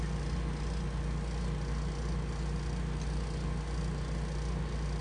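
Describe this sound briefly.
Steady, even machine hum, heaviest in the low end, with a couple of faint steady tones above it; it does not change.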